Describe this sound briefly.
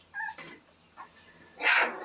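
Rottweiler puppies whining and yelping in short, high cries that fall in pitch.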